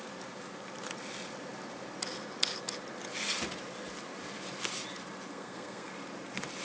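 Lada Granta's plastic sun visor being handled and pulled down: a few light clicks and brief rubbing over a low steady hiss.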